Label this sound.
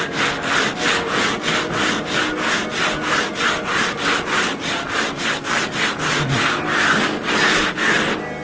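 hand tool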